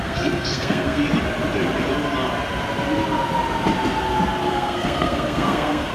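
Electric commuter trains running through a station: the wheels rumble on the rails, and a motor whine falls slowly in pitch as a train slows.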